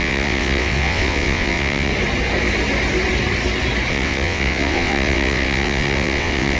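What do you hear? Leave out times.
Steady background noise, a low rumble with a hiss on top, unbroken and at an even level.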